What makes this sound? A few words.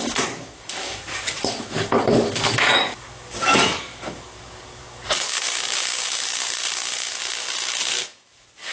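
arc welder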